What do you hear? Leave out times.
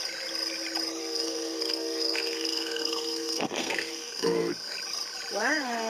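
Frogs croaking: a handful of separate croaks, some sliding down in pitch, over a steady high-pitched background tone.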